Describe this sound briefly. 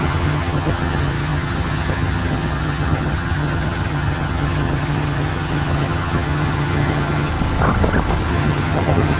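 A vehicle engine running steadily at low speed, heard from on board.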